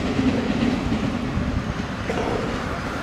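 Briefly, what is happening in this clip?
Loud rolling and rattling of a narrow-gauge railway carriage running over the track, heard from the open gangway between carriages.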